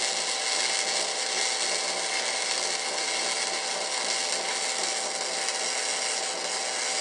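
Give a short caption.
Electric arc welding on a steel barrel smoker.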